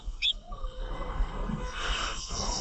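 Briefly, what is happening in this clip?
Chicks peeping: short, sharp, high cheeps coming in quick runs, with longer stretches of softer chirping in between.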